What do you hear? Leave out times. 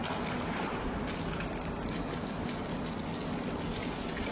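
Cardboard box and plastic-bagged cables being handled: scattered light knocks and rustles.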